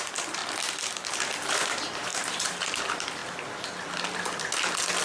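Plastic snack packet being pulled open and handled, giving a dense, irregular crinkling crackle with louder bursts at the start, about one and a half seconds in and near the end.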